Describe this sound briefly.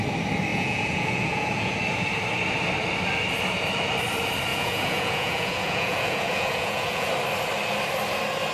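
Electric commuter trains running through a station.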